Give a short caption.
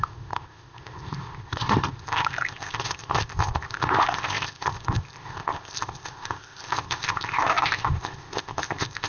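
Water sloshing in a plastic basin as whole fish are handled and scraped with a knife to remove the scales, with sharp scraping clicks.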